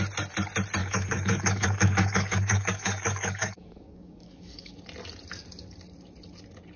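Liquid being beaten rapidly in a glass bowl, about nine even strokes a second. It stops abruptly a little under three and a half seconds in, leaving only faint handling sounds.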